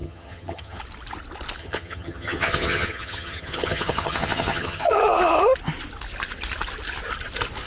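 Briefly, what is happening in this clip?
Golden retriever sloshing and splashing in a muddy puddle, with scattered small splashes and clicks. Late on comes a louder stretch of splashing and a brief, loud cry falling in pitch.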